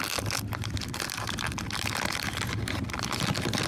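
The waxed-paper wrapper of a 1990 Topps baseball card pack crinkling and tearing as it is opened by hand: a dense, irregular run of crackles.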